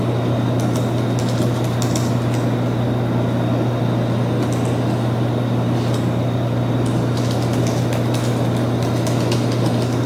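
Light typing on a laptop keyboard, short runs of key clicks that are busiest in the last few seconds, over a steady low hum.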